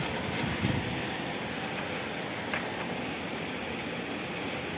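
Steady background noise of a busy supermarket, a constant even hiss and hum with no distinct events.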